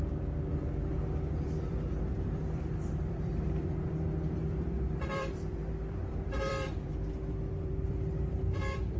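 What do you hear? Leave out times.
Steady engine and road drone heard from inside a moving coach bus's cabin.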